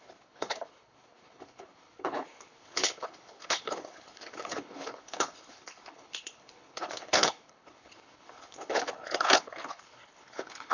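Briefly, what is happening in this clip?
A toy's cardboard and clear plastic packaging being opened by hand.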